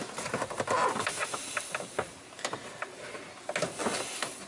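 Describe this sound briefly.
Irregular hard-plastic clicks and knocks from a Ram 2500's cabin-filter access door being pushed and worked against its snap tabs. The door will not latch, which the owner puts down to a tab that someone has damaged.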